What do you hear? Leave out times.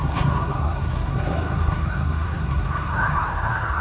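A cat meowing faintly: two long, drawn-out calls that fall in pitch.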